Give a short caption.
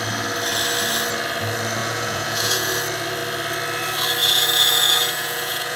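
Bandsaw running steadily, its blade cutting a small wooden lure blank in a series of short passes. The cuts come as separate bursts over the saw's steady running.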